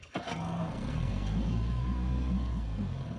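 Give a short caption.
Tohatsu 9.8 hp four-stroke outboard failing to restart. There are three goes on its electric starter.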